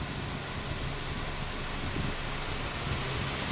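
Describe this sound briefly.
Crushed rock pouring and sliding off the tipped body of a loaded cassette dump truck onto a grated hopper.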